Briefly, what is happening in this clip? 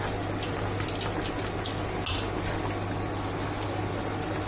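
Kitchen cookware knocking.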